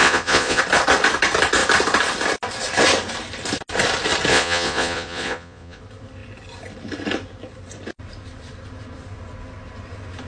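Loud crinkling and crackling of a plastic snack wrapper being opened and handled, lasting about six seconds and then stopping suddenly. Faint rustles follow.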